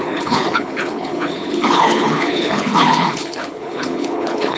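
Two Staffordshire bull terriers, an adult and a puppy, playing rough: low growling with two short barks about a second apart, then a few sharp clicks near the end.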